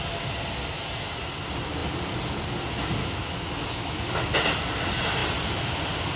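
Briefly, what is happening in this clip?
Keio 7000 series electric train running at speed, heard inside the passenger car: a steady rumble of wheels on rail.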